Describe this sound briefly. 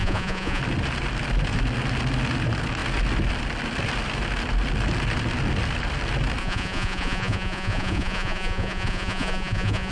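Steady rain hitting a car's windshield, heard from inside the moving car over a low rumble of the engine and tyres on the wet road.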